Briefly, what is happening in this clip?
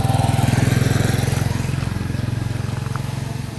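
A motor vehicle passing on the road.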